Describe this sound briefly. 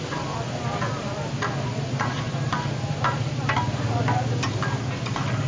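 Chicken pieces sizzling in oil on a large metal tawa, with a metal spatula scraping and tapping the griddle.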